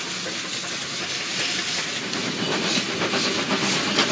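Narrow-gauge steam locomotive hauling coaches, its exhaust beating about three times a second over the rumble of the train on the track. It grows louder about two seconds in.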